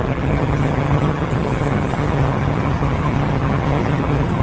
Bruno-Apitz-Straße, Berlin Buch - appartement building block, night ambience
night ambience within Plattenbau building block, voices, someone's whisteling
(SD702, Audio Technica BP4025)